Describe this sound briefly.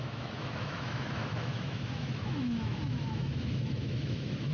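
Humpback whales singing underwater.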